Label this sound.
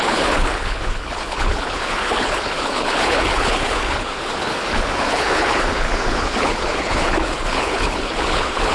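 waves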